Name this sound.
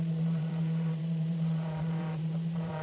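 CNC router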